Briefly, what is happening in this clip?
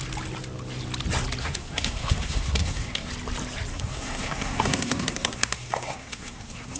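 Pond water sloshing and splashing as a yellow Labrador and its puppies wade and paddle in the shallows.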